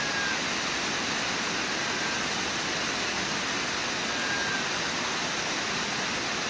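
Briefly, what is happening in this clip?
Brooks Falls: river water rushing over the falls in a steady, unbroken roar.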